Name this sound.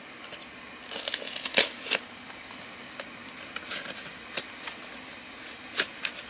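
food packaging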